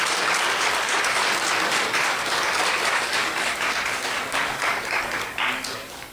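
Audience applauding, thinning to a few separate claps and dying away about six seconds in.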